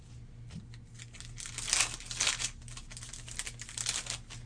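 Foil Pokémon booster pack wrapper crinkling as it is torn open and the cards are pulled out. It comes in two rustling bursts, about two seconds in and again near four seconds.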